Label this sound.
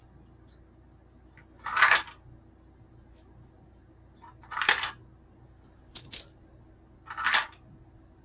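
cartridges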